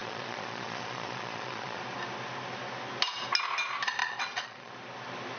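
Ceramic plate knocking and clinking against the rim of a stainless steel stockpot in a quick run of strikes about three seconds in, as diced eggplant is tipped and shaken off it into the pot, over a steady low hum.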